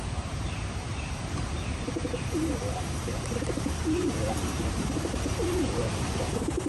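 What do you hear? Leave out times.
Silkie chicken making soft, low clucks in short runs with pauses between, while small birds chirp faintly.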